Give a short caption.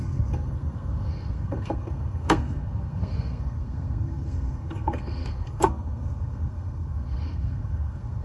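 Half a dozen light, sharp clicks and taps spread out, from multimeter test probes being handled and pressed into an outlet's contacts, over a steady low background hum.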